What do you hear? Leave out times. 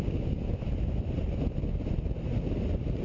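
Steady roar of a longboard's wheels rolling fast down asphalt, mixed with wind buffeting the microphone.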